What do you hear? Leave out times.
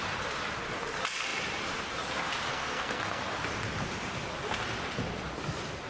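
Ice hockey play: a steady scraping hiss of skates on the ice.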